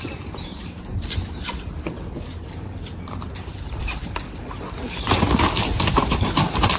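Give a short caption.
A grey horse's hooves clopping and crunching on gravel as it walks off under a rider.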